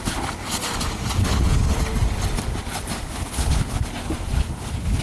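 Horse's hoofbeats on sand as it moves on a circle around the handler, with an uneven low rumble underneath.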